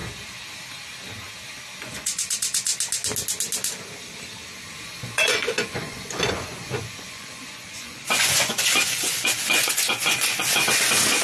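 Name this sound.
kitchen sounds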